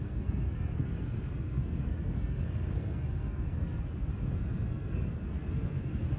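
New York City subway train running along elevated track, heard from inside the car: a steady, loud rumble of wheels on rail and running gear.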